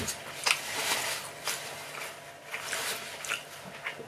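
A person chewing a mouthful of food with the mouth closed, in soft wet smacks and clicks, after an appreciative 'mm' hum that trails off at the start.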